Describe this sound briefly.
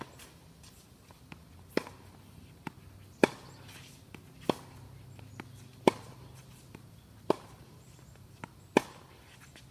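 Tennis balls struck by racquets in a rally.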